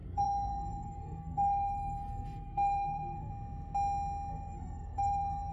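A 2021 Toyota 4Runner's dashboard warning chime rings five times, about a second and a quarter apart, each a single bell-like tone that holds until the next. Under it is the steady low hum of the 4Runner's 4.0-litre V6, just started with the push button and idling.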